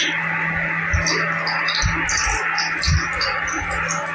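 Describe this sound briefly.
Whole black peppercorns frying in hot oil for a tempering, sizzling and crackling.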